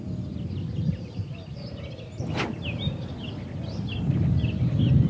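Small birds chirping on and off over a steady low rumble, with a brief swish about two seconds in as the float-fishing rod is cast, and a single sharp click near the end.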